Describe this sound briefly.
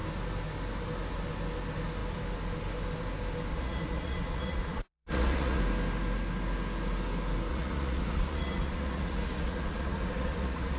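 Steady air-conditioning hum and hiss of an operating theatre.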